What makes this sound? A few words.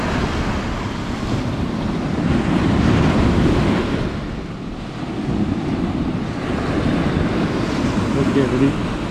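ocean waves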